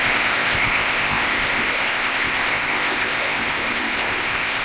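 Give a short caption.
Heavy rain falling steadily on puddles and a muddy dirt lane, an even, unbroken hiss of drops splashing.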